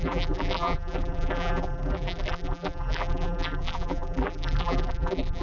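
Close-miked wet eating sounds of thick whipped-cream cake: soft squelching chews with irregular sharp lip smacks and clicks.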